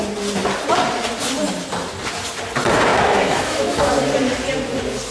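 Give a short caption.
Two sparring fighters going down onto a padded tatami mat in a takedown.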